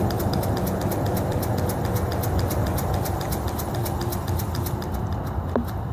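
PM Research bottle-style vertical model steam engine, double-acting, running on compressed air and throttled down near the lowest speed it will keep running at. It ticks and puffs in an even rhythm. A brief falling squeak comes about five and a half seconds in.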